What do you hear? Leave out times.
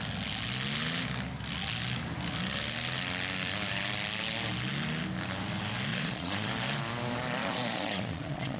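Several demolition derby car engines revving at once, their pitches rising and falling and overlapping over a steady loud roar.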